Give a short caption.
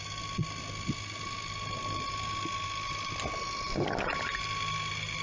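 Motorboat engine and propeller heard underwater, a steady high whine over a low hum.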